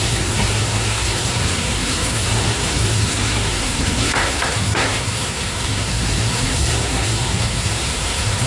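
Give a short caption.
Julienned carrots frying in hot oil in a large kazan at the zirvak stage of plov, a steady sizzle over a low hum.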